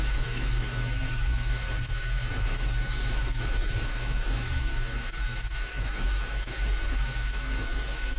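Computer mouse clicking several times at irregular intervals while blocks are dragged on screen, over a low steady hum.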